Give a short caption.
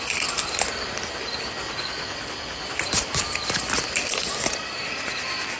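Graphite pencil shading on paper: a soft, steady scratching of the lead against the sheet.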